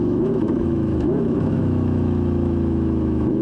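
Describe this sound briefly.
Aprilia Tuono V4 1100's V4 engine through a Racefit aftermarket exhaust, recorded on the bike under way.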